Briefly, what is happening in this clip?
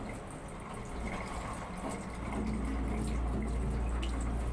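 Kitchen tap running into a stainless-steel sink as squid is rinsed under it by hand, the stream splashing over hands with small clicks and drips.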